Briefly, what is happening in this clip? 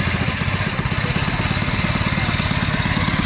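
212cc single-cylinder four-stroke small engine on a long-tail kayak motor, running steadily and loudly.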